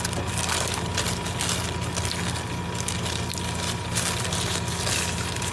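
Eating and food handling: scattered small clicks and crinkles, such as a wrapper and food being handled, over a steady low hum.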